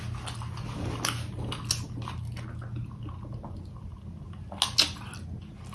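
Close-up chewing and small wet mouth clicks of a person eating, with a couple of sharper clicks about four and a half seconds in, over a faint steady low hum.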